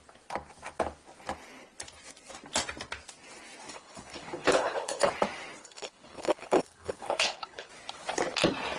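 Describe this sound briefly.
Irregular knocks, clatter and rustling as a dish drainer, a vacuum hose and cloths are handled.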